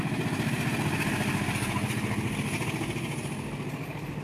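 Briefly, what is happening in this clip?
Passenger train passing.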